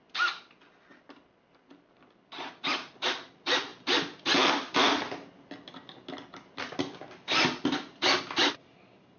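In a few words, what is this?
scraping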